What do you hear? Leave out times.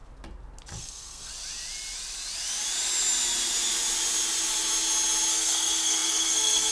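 Bosch GSR 10,8 V-EC brushless cordless drill driver on first speed driving 6×100 mm wood screws into a timber beam.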